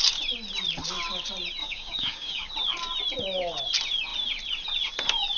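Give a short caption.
Chickens clucking.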